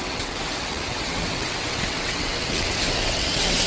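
Mountain stream rushing over rocks: a steady noise with a low rumble beneath it.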